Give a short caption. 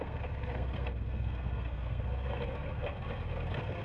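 ATV (four-wheeler) engine running on the move close by, its pitch rising and falling with the throttle.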